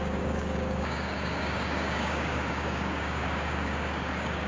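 Boat engine running steadily, a low drone under wind and water noise.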